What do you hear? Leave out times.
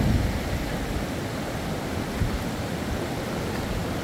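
Steady heavy rain mixed with rushing water. Low rumbles swell up a few times.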